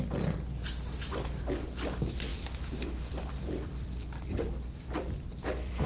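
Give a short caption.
Toothbrushes scrubbed against teeth by three players, short irregular scratchy strokes of varying pitch as a composed piece.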